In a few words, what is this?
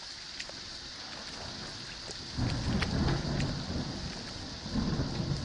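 thunderstorm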